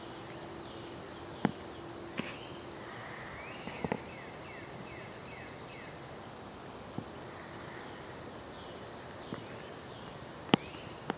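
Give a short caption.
Night insects chirping steadily in a fast, even, high-pitched pulse.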